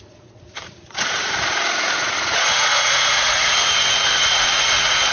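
Cordless power saw cutting into dry palm fronds: it starts about a second in and runs steadily with a faint whine, getting louder about two and a half seconds in.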